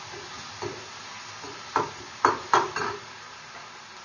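Onion and tomato sizzling in a kadhai over a gas flame, a steady hiss, with a few short sharp knocks about two to three seconds in.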